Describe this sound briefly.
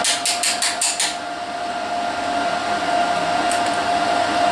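MIG welder at work on a steel frame.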